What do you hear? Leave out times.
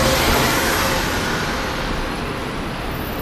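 A car passing along a city street.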